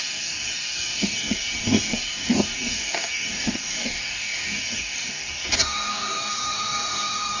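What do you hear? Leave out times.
Cold start of a 1978 Pontiac Bonneville's 301 V8 with a two-barrel carburettor.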